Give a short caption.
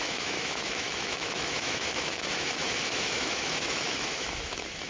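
Steady rain falling: an even hiss with many separate drops ticking.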